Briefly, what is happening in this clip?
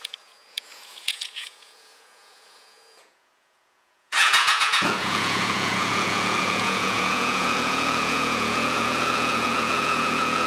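A few clicks.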